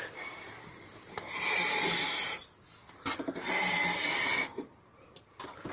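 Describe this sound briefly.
Wooden fold-down table panel in a capsule-hotel pod being handled and lowered.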